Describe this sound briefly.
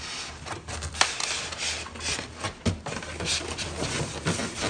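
Foam packing insert rubbing and scraping against a cardboard box as it is handled.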